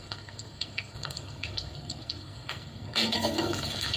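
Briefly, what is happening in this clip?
An egg frying in hot oil in a wok, crackling and spitting with scattered sharp pops.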